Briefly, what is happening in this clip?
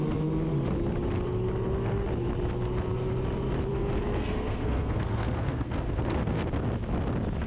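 Motorcycle engine pulling hard through the gears.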